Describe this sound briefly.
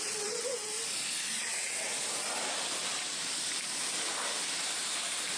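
High-pressure water jet from a pressure-washer lance spraying against a car's body panels and wheel: a loud, steady hiss of spray and spatter.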